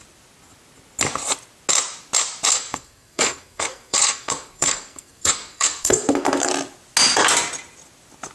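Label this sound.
handling noise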